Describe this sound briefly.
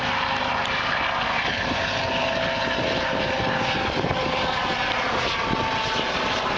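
An aircraft passing low overhead.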